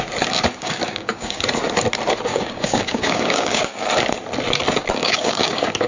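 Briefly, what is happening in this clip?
Cardboard toy-train packaging being handled and opened by hand: irregular rustling, crinkling and scraping, broken by sharp clicks and taps.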